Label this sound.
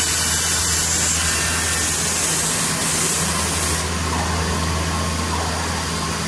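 CNC router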